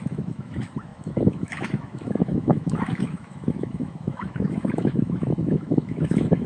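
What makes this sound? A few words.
wind and water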